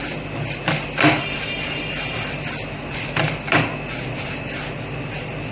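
Hands kneading chhena, the soft curdled-milk cheese for rasmalai, on a plate, with about five short sharp knocks, two of them in quick pairs, over a faint steady low hum.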